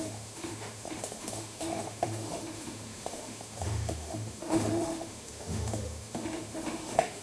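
Metal ladle stirring a thick gravy in an aluminium pot, with irregular scrapes and clinks of metal against the pot.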